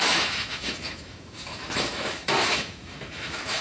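Sheets of UART 400-grade sanded pastel paper being handled and laid down on foam core board: a brief paper rustle just after the start, the loudest sound, and another about two and a half seconds in, each fading quickly.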